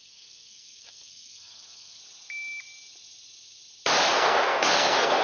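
Shot-timer start beep, then three rifle shots about two-thirds of a second apart. It takes three shots to hit the target at 50.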